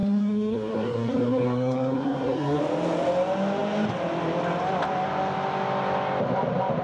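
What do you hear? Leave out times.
Race car engines at full throttle in two separate passes, each rising in pitch through the gears.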